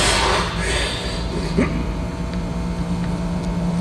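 A forceful breath as a lifter braces under a heavy barbell for a front squat, then a brief 'yeah' and a laugh. A low steady hum comes in near the halfway point.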